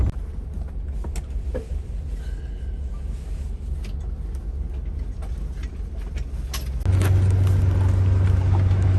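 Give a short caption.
Double-decker highway coach's diesel engine idling as a low steady hum.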